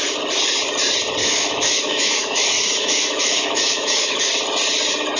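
Steady hiss of a compressed-air paint spray gun, with a fast, regular flutter.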